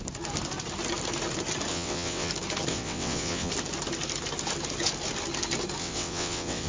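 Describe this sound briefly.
Steady wash of wind and sea noise on an open fishing boat, with a low engine drone underneath.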